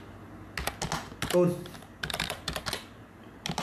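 Computer keyboard being typed on: quick keystrokes in short irregular bursts as a line of text is entered.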